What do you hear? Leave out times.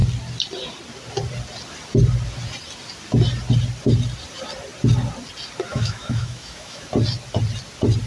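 Marker writing on a whiteboard.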